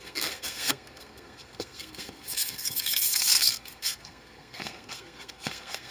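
Cardboard-box packaging being handled: a foam insert scraping as it is worked out of the box, then hands rustling at the plastic-wrapped diecast car, heard as a string of short scrapes and clicks. The longest and loudest scrape comes about two and a half seconds in.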